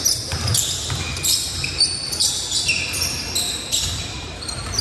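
Basketball play on a hardwood gym floor: sneakers squeaking in short high chirps and a basketball bouncing with low thuds, in a large reverberant gym.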